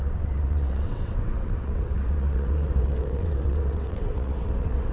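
A steady low rumble, with faint quick ticking from a spinning reel as it is cranked against a hooked trout about two and a half seconds in.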